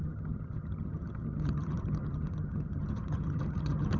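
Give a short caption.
Road vehicle driving along, a steady engine and road hum.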